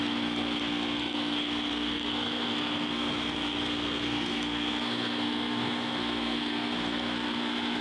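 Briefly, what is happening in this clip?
Tow boat's engine running steadily at towing speed, holding one even pitch, over the rush of water in its wake.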